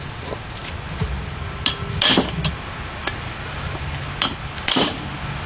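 Hammer striking a 15 mm deep socket and extension set on a valve spring retainer of a 3.3 V6 cylinder head: about five sharp, ringing metal blows, the two hardest about two seconds and five seconds in. Each blow shocks the retainer down to knock the valve keepers loose so the valve can be removed.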